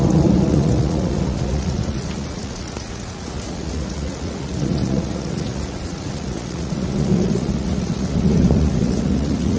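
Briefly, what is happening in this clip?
Thunderstorm: steady rain falling throughout.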